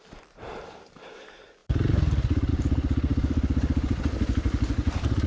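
Hero Xpulse 200 dirt bike's single-cylinder engine running at low revs with a rapid, even firing beat. It cuts in suddenly about one and a half seconds in after near quiet.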